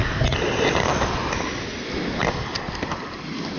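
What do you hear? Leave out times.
Shimano Nexave 2500 spinning reel being wound in against a fish on the bent rod, with about six sharp, irregular clicks over a low rumble of wind and surf.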